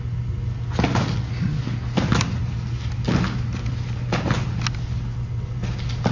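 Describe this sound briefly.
Tennis balls thrown in quick succession knocking off a catcher's gear and bouncing on artificial turf during a blocking drill.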